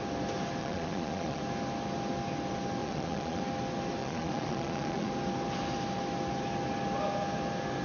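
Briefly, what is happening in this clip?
Steady hum of hot-forging line machinery: several unchanging tones over an even noisy drone, with a few faint clicks.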